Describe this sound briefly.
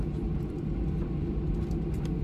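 Cabin noise of a Boeing 737-800 taxiing: a steady low rumble from its CFM56 engines at taxi power and its wheels rolling on the taxiway, heard through the cabin.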